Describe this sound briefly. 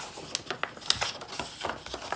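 A picture book's paper page being turned by hand: rustling and crinkling with a string of small sharp clicks.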